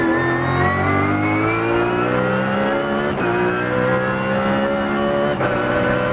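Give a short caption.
BMW Z4 GT3 race car's V8 heard from inside the cockpit under full acceleration out of a slow corner.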